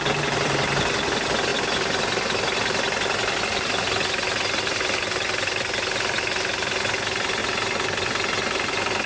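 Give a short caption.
A 1989 Mitsubishi Pajero XL-Wide's four-cylinder turbo-diesel idling steadily, heard from close by in the open engine bay.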